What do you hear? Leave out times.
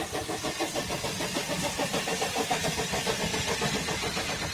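Narrow-gauge Kerr Stuart 0-6-2T steam locomotive No. 12 Joan working with a steady hiss.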